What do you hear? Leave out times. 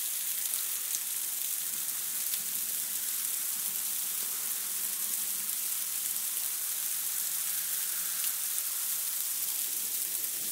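Freezing rain mixed with small hail coming down steadily: a continuous hiss sprinkled with fine ticks of drops and pellets striking.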